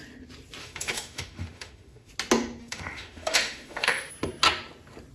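Steel 27 mm socket and breaker bar clinking against a motorcycle's rear axle nut as they are fitted onto it: a string of sharp metal knocks at irregular intervals.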